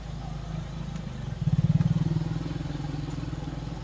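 A motor vehicle engine running with a low, pulsing note. It grows louder about one and a half seconds in, then eases back a little and holds steady.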